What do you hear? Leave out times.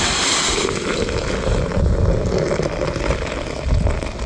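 Hot water poured from a pot into a metal coffee percolator, splashing and filling it, with wind rumbling on the microphone throughout.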